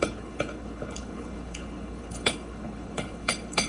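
Close-miked eating sounds: a metal fork clicking and scraping against a ceramic plate in irregular taps, coming faster in the last second or so, mixed with the mouth sounds of chewing.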